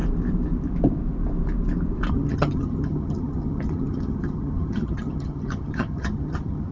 10.14pm on a breezy evening. A fox is munching bones I have put on the wooden deck for him. Owls call and an apple falls hitting the wheelbarrow. A jet flies over.
MixPre 6 II with 2 Sennheiser MKH 8020s